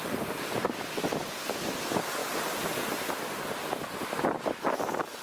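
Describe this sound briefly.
Lake Superior waves breaking on a rocky, pebbly shore, a continuous loud wash of surf, with wind buffeting the microphone.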